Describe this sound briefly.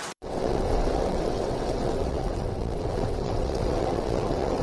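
Heavy monsoon rain pouring down onto a flooded street, a steady hiss.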